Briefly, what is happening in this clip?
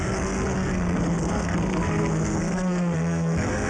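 Formula F race car's four-cylinder engine heard from the cockpit, running hard: the pitch climbs under acceleration, drops as the car slows for corners, and holds high on the straight, with steady wind and road hiss over it.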